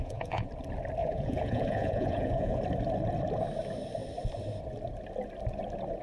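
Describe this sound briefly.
Scuba regulator breathing heard underwater through a GoPro's housing.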